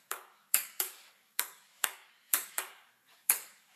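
Table tennis rally: the ball clicking sharply off the paddles and the table, about ten quick hits, often in close pairs of a paddle strike and a table bounce.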